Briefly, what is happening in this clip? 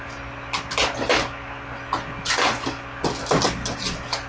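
Cardboard packaging of a toy R/C truck being cut and worked loose by hand: a string of irregular short clicks and scrapes.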